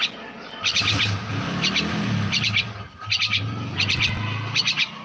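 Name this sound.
myna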